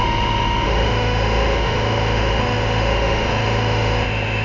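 The built-in electric air compressor of a JF.EGWO 2000A jump starter pack running steadily, pumping air through its hose into a lawnmower tire, set to stop at 12 psi. Its tone shifts slightly about a second in and again near the end.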